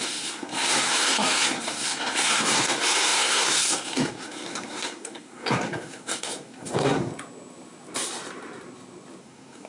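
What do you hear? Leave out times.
Cardboard gift box being opened by hand.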